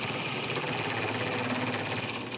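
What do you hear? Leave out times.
Wood lathe running with a steady motor hum. A parting tool cuts into the spinning redwood tenon in repeated bursts of scraping as the tenon is brought down to size.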